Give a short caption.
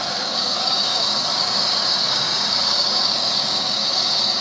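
Homemade turbocharger jet engine running steadily: a loud high-pitched turbine whine over the rushing roar of combustion and exhaust.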